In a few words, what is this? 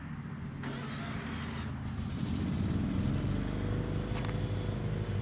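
lawn mower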